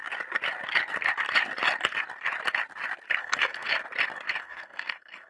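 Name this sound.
dog chewing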